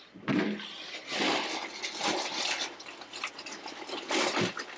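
Rustling and handling of produce and packaging in a cardboard delivery box, with a few sharper knocks about half a second in and again near the end.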